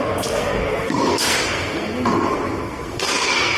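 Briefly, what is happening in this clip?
A tennis ball struck by bare hands in frontón, slapping against the front wall and bouncing on the concrete floor during a rally.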